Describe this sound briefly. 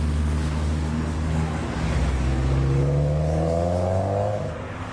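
Car engine running.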